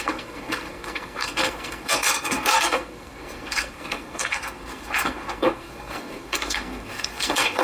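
Scattered metal clinks and knocks as the oil pump and balance shaft assembly of an Audi 2.0 FSI engine is worked loose from the block. A few louder knocks come about one and a half and two and a half seconds in and near the end.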